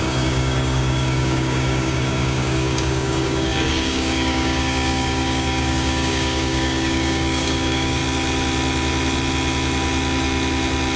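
1974 Johnson 6 hp two-stroke outboard motor running steadily under way. Its tone shifts slightly about three and a half seconds in.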